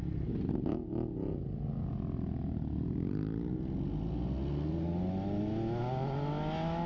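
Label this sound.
motorcycle engine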